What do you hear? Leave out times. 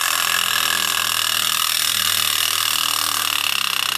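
Clockwork tinplate streamliner railcar running along garden-railway track, its wound-spring motor and gearing whirring steadily as the wheels roll on the rails.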